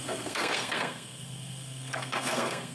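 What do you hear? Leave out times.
Handling noise.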